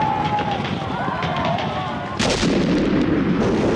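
Battle sounds: scattered gunfire crackling, then about two and a half seconds in a sudden loud explosion, followed by about a second of rumble.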